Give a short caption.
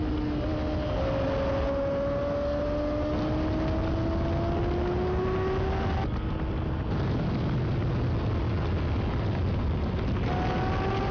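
Yamaha sportbike's inline-four engine at high revs under hard acceleration on track.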